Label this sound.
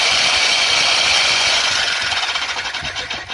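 demolition hammer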